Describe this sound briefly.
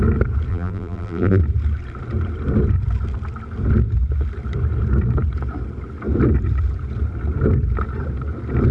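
A crew rowing a boat at a steady race rhythm.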